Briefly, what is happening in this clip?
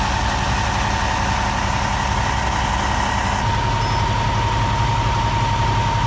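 Large diesel truck and heavy-equipment engines idling in a string of short shots.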